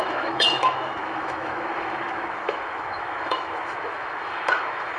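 A few sharp slaps of foam-padded practice swords striking, the loudest about half a second in, over a steady background hiss.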